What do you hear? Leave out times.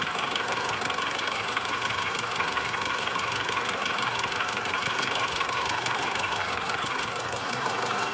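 2008 Mitsubishi Strada Triton GLS diesel engine idling roughly with a rapid tak-tak-tak knock, its number 1 injector connected. The mechanic puts about half of the knock down to the number 1 injector and holds piston slap as another possible cause.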